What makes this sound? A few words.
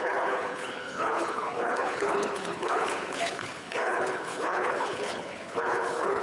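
dog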